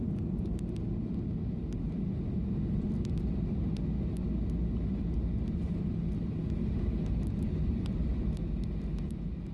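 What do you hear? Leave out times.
Cabin noise of a Boeing 737-700 landing: a steady roar of its CFM56 engines and rushing air.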